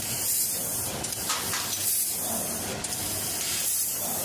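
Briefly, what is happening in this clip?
Laser tube cutting machine hissing steadily as compressed assist gas blows through its cutting nozzle onto a steel tube.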